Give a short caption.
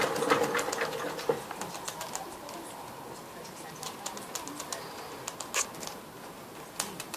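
Pet rats nibbling and clawing at the wire bars of their cage: many small, irregular clicks and scratches.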